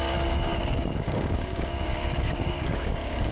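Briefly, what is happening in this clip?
Aprilia Tuareg Rally 125's two-stroke single-cylinder engine running under way, its revs rising and falling, with heavy wind noise buffeting the microphone.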